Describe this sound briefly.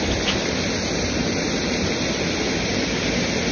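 Water running steadily from a drinking-water tap: an even rushing hiss.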